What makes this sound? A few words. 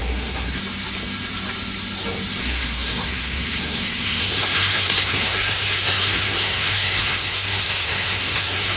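frying food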